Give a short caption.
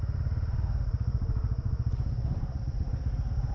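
Honda CB150R motorcycle's single-cylinder engine running with a steady low rumble, with a steady high insect chirring over it.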